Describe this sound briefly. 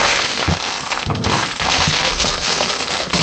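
Cellophane shrink-wrap crinkling and tearing as it is cut and pulled off a cardboard box, in long scratchy stretches with a quieter lull mid-way.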